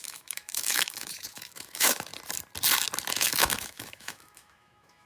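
Foil wrapper of an Upper Deck hockey card pack being torn open by hand and crinkled, a run of sharp crackles that stops about four and a half seconds in.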